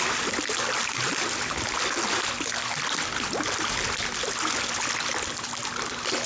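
Water splashing and churning as a person thrashes about in a lake, with a constant rush of spray broken by many small sharp splashes.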